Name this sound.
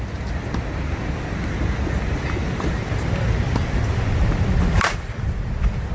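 softball bat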